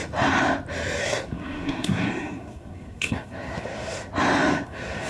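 A series of short, hissing breaths drawn in and out through an open mouth, the way an eater reacts to the burn of 3x spicy fire noodles, with a few small mouth clicks between them.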